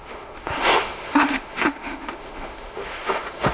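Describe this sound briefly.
Plastic packaging wrap rustling and crinkling in short spells as it is pulled back from around an auger drive in its box, with a few soft knocks and clicks in between.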